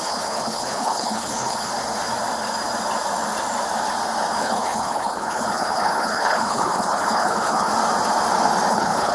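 Steady outdoor street noise, a rushing hiss that swells about halfway through and fades again, as a car drives past on the road.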